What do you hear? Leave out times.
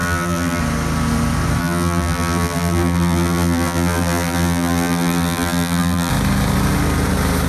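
Engine of a 2003 Great Dane 52-inch stand-on commercial mower (GDSS23KAE) running steadily under load, its blades cutting tall grass.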